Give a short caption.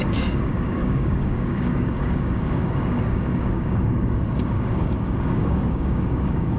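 Steady rumble of a car driving along, heard from inside the cabin: engine and tyre noise.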